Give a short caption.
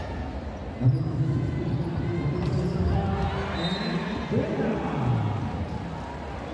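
Hall noise in a large gym, with a ball bouncing on the hard court.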